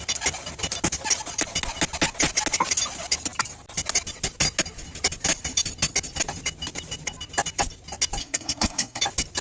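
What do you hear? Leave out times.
Hammer blows on a red-hot billhook blade lying on a steel block anvil as it is forged.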